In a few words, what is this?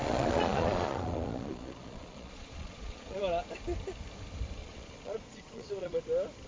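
passing car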